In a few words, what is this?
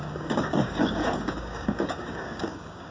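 puppy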